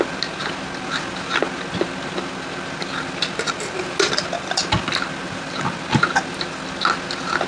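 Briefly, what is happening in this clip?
Fired clay being bitten and chewed: a terracotta gulak (clay piggy bank) coated in red clay paste, cracking and crunching between the teeth.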